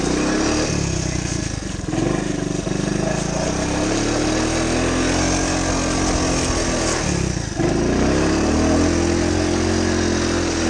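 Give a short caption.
1985 Honda ATC 125 three-wheeler's four-stroke single-cylinder engine running under way, its pitch climbing and dropping again and again as the throttle is opened and closed.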